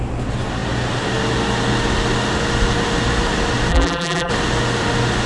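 Desktop PC's tower CPU cooler fan and GeForce RTX graphics card fans spinning up at power-on and running at full speed, a steady whoosh that builds over the first second or so. A faint steady whine joins about a second in. Fans running flat out at boot is normal for this Ryzen system.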